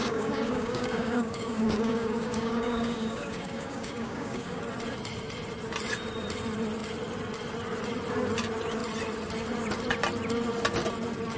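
A swarm of flies buzzing in a steady, wavering drone, with a few faint clicks scattered through it.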